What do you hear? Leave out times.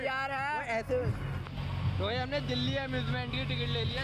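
Voices in stretches, over a steady low mechanical hum that runs throughout.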